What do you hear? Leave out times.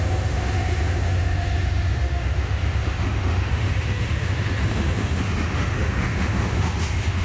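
A Norfolk Southern freight train led by two diesel-electric locomotives, an SD70ACe in front, approaches with a low engine rumble that grows steadily louder.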